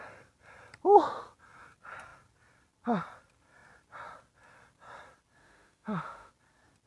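A cyclist panting hard from the effort of pedalling up a steep climb: quick breaths about twice a second, broken three times by a louder voiced gasp that falls in pitch.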